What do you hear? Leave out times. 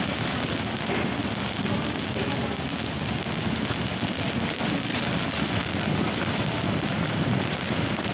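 Wood fire crackling with many sharp pops beneath a wide pan of goose meat boiling in broth, over a steady bubbling hiss.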